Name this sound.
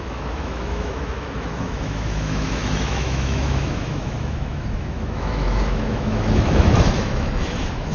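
traffic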